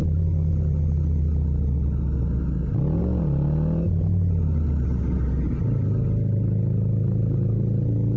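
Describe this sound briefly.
Yamaha MT-07's parallel-twin engine running in low gear at city-traffic speed, its pitch rising and falling several times as the throttle is opened and closed and gears are changed.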